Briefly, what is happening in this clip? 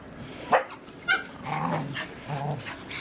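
Finnish Lapphunds and other spitz-type dogs in rough play.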